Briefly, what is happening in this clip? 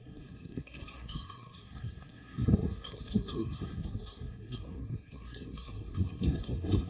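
Zebu cattle in a field.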